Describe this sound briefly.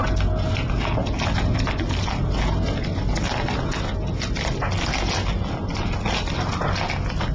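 A white plastic shipping mailer handled and opened by hand: continuous crinkling and rustling with scattered small clicks and crackles.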